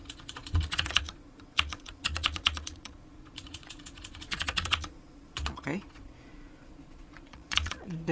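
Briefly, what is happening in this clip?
Computer keyboard typing.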